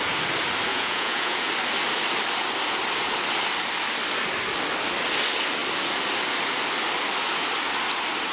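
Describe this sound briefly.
Sea surf breaking and washing steadily, with wind on the microphone.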